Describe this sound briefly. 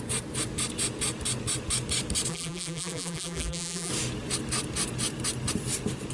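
Black Sharpie permanent marker scratching along the edge of a cardboard cutout in rapid short back-and-forth strokes, with brief pauses.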